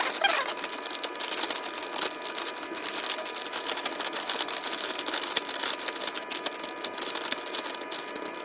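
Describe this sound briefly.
A plastic bag of alginate molding powder crinkling as the powder is shaken out into a stainless steel mixing bowl. It sounds like a dense run of small crackles and clicks over a hiss, with a faint high steady tone underneath.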